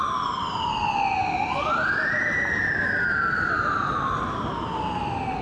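Norwegian police car's siren sounding a slow wail: each cycle rises quickly, then falls slowly for about three and a half seconds. One quick rise comes about two seconds in, and the next begins near the end.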